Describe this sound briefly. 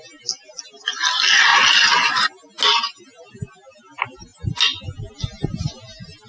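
A spoon clinking and scraping against a porcelain bowl while stirring shredded beetroot into buttermilk.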